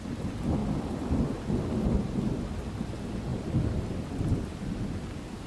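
Thunderstorm ambience: steady rain with a long roll of thunder that builds about half a second in and rumbles on in uneven swells.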